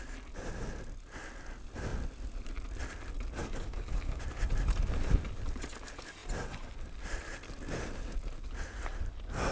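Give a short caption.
Canyon Sender downhill mountain bike riding fast over dirt and rocky trail: tyres rolling and crunching on loose ground, with frequent knocks and clacks from the bike over rocks and bumps. Wind rushes over the on-board camera's microphone throughout.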